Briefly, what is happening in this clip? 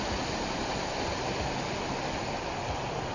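A waterfall's steady rush of falling water, a continuous even roar of noise.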